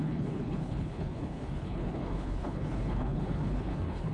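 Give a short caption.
A 4x4 vehicle being driven: the engine runs with a steady drone over rumbling road noise.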